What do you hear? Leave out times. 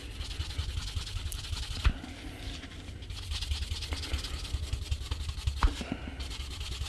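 Canvas cloth rubbed quickly back and forth along a waxed leather edge, burnishing the beeswax-paraffin polish into the painted edge; a steady fast rubbing with a couple of light knocks.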